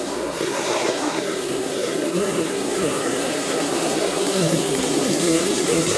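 Radio-controlled 1/14-scale MAN 8x8 dump truck running steadily as it crawls up a dirt pile, a continuous mechanical drone from its drive.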